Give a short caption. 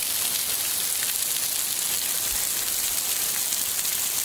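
Thin waterfall falling from the cliff overhead as scattered spray, splashing onto rocks and a pool in a steady, even patter like heavy rain.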